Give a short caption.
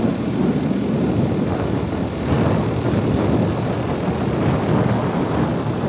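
Boat engine running steadily.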